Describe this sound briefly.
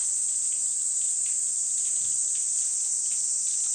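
Cicadas singing in a steady, unbroken high-pitched drone.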